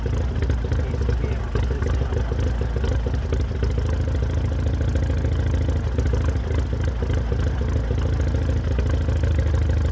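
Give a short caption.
1937 Massey-Harris Challenger tractor engine idling steadily.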